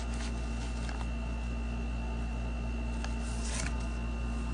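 Steady low hum of room tone, with a few faint ticks and crinkles from foil trading-card booster packs being handled and set down on a table.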